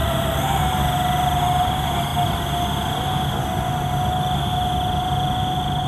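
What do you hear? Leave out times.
Small quadcopter drone's propellers whining steadily as it climbs away.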